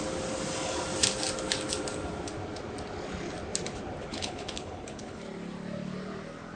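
Light clicks and taps of plastic tongs and a paper bun wrapper being handled, in two short clusters, over steady background noise.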